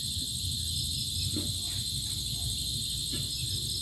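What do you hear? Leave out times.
Crickets and cicadas at dusk.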